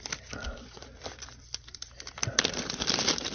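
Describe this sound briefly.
Crinkling and rustling of a small bag of rivets being handled and opened, with scattered small clicks.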